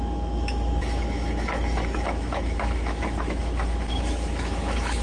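Wire whisk stirring thick cornmeal batter in a plastic bowl, knocking against the bowl in short, irregular clicks that come thicker from about one and a half seconds in.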